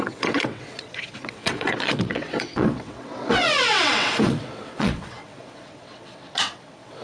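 A metal latch on a wooden shed door clicking and rattling as it is worked open. The door then creaks on its hinges, the creak falling in pitch over about a second, followed by a thud and one sharp knock.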